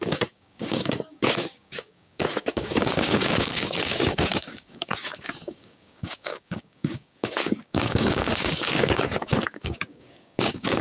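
Paper rustling and crinkling as a hand-made paper blind bag is handled and its sheets unfolded: several short rustles, then two longer stretches of crinkling, and a few more short rustles near the end.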